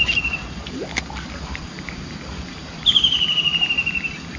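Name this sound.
animal call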